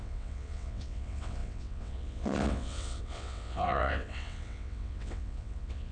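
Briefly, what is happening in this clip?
Sealed cardboard hobby boxes of trading cards being handled and stacked: a few light knocks.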